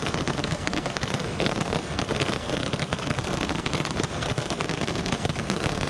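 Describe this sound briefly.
Mascletà firework barrage.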